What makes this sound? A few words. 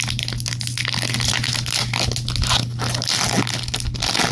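card pack wrapper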